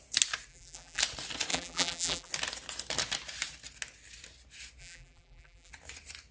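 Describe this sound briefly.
A square sheet of origami paper being folded and creased by hand: irregular crinkles and rustles as the paper is bent and pressed flat.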